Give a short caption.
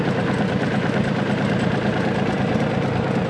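Small tractor's engine running steadily, driving the hydraulics of a BH6600 backhoe attachment.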